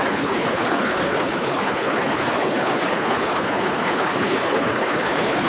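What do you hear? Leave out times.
A river flowing: a steady, even rush of moving water that never lets up.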